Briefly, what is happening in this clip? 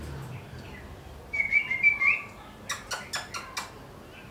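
Indian ringneck parakeet giving three short warbling whistled calls.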